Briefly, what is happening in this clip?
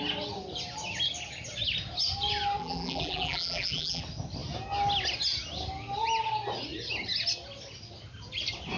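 Red-cowled cardinals chirping constantly while feeding on the ground, many short high chirps overlapping.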